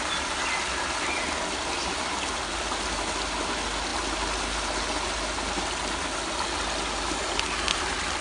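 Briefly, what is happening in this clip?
Running water of a small stream, a steady rushing.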